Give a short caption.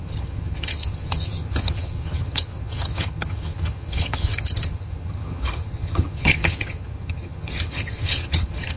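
A trading card being handled in a clear plastic sleeve and holder: scattered soft clicks and rustles of plastic, over a low steady hum.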